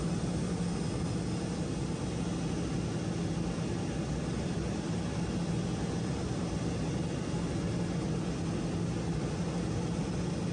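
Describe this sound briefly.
The Rolls-Royce (Allison) 250 turboprop of a Cessna P210 Silver Eagle running steadily, heard from inside the cockpit: an even drone with a strong low hum.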